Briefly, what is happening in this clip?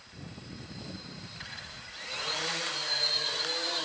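Blade Chroma quadcopter's propellers spinning up and lifting it off the grass: a buzzing motor-and-prop whine whose pitch wavers as it climbs and hovers.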